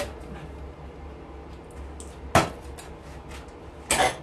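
Sharp metal clanks and knocks as an aluminum pot-light can and a taped-on piece of furnace duct are taken from a bench vise and set down on a sheet-metal-topped workbench: a light knock at the start, the loudest clank about two seconds in, and a quick double knock near the end, over a low steady hum.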